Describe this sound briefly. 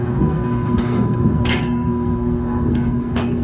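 Oilfield pumping unit running: a steady mechanical hum with several irregular ticks and clicks.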